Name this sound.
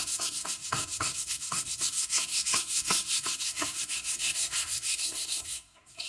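steel wool scrubbing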